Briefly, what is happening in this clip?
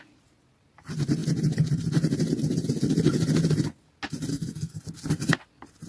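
A 3D-printed ball-bearing baren rubbed over paper on an inked relief block, burnishing the print, with a scraping rub in uneven strokes.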